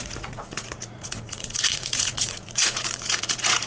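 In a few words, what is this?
pack wrapper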